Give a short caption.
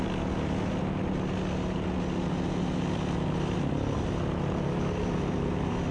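Dirt bike engine running under way on the street, its pitch rising and falling with the throttle.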